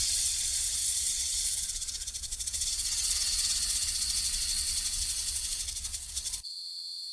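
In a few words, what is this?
rattlesnake, insect, bird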